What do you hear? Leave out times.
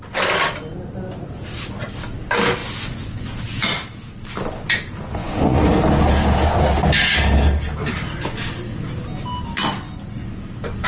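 Dishes, pots and metal cutlery clattering, with irregular clinks and knocks.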